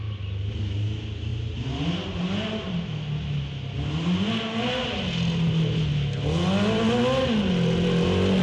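Kawasaki KZ1000 air-cooled inline-four motorcycle engine in a racing lawn mower, revving up and down over and over as the mower is driven hard. It grows louder over the last few seconds as the mower comes closer.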